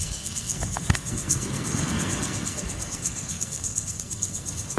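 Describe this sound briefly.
Small songbirds calling.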